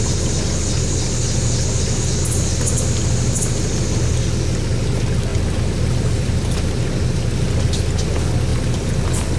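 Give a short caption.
Steady outdoor background noise.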